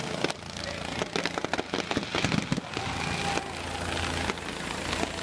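Helicopter flying overhead with a steady rotor and engine drone, mixed with fireworks popping and crackling, in a dense, loud run of pops from about one and a half to three seconds in.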